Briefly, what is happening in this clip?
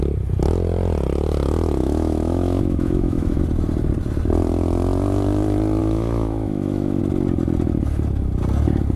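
Pit bike engine running under way, its pitch rising and falling as the throttle opens and closes.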